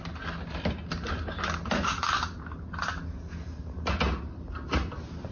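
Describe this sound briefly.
Plastic pet carrier's wire door being unlatched and swung open.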